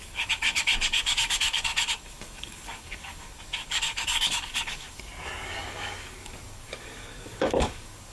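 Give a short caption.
Exhaust valve being hand-lapped into its seat in a BMW 323i cylinder head with lapping compound.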